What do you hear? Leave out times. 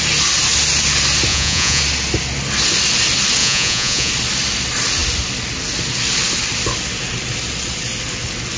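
A stick of butter melting and sizzling in a hot nonstick frying pan as it is pushed around with a wooden spatula.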